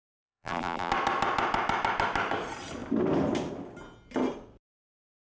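Quick, even knife chops on a wooden cutting board, over a dozen in under two seconds. Two shorter swells of sound follow and fade away.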